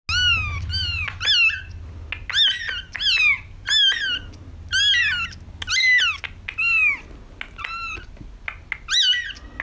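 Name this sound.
kitten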